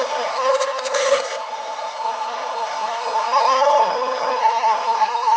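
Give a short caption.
TV16 lathe running with a steady whine while its cutting tool parts off a small turned screw held by hand.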